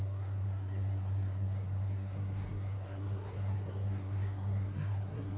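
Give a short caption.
Large diesel engine running steadily with a constant low hum, from a tracked slipform concrete paver.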